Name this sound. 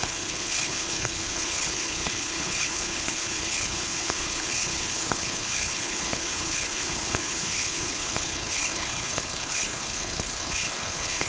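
camera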